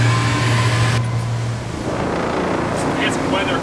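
Steady low hum of ship's deck machinery with a hiss over it. The hiss drops away about a second in and the hum stops abruptly about two seconds in, leaving quieter deck noise with faint voices.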